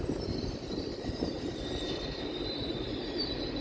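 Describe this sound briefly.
LNER Azuma electric high-speed train rolling along the platform.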